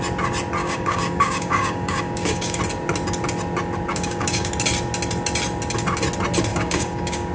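Wire whisk stirring custard in a pan on the stove, its wires clicking and scraping against the pan in a quick, uneven run as the custard cooks and thickens, over a faint steady hum.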